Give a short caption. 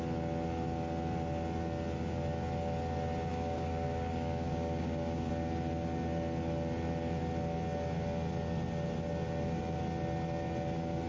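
Cabin noise of a McDonnell Douglas MD-90 in flight: the rear-mounted IAE V2500 turbofans give a loud, steady drone.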